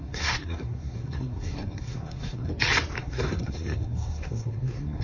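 Hands squeezing and crumbling clumps of baking soda, giving soft crunchy squeaks. Three louder crunches come about half a second in, about three seconds in, and near the end.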